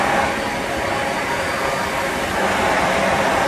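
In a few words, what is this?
steam locomotive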